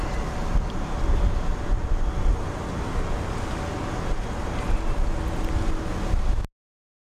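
Steady, loud rumbling background noise with a faint steady hum in it, cutting off abruptly to total silence near the end.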